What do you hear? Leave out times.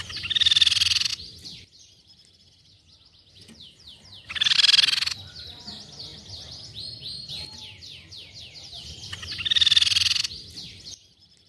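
Crescent-chested babbler (tepus pipi perak) calling.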